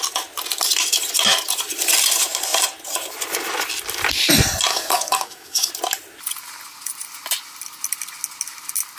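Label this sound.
power drill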